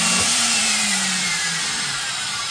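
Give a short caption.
Small benchtop metal-cutting bandsaw running.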